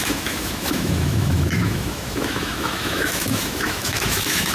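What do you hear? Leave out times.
A man biting into and chewing a sandwich in a soft bread roll: wet mouth sounds with scattered clicks and crackles.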